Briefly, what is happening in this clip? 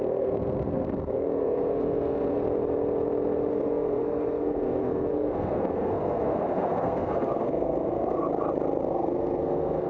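Go-kart engine at racing speed, heard close up from the kart itself: a steady buzzing drone whose pitch climbs slowly on the straights.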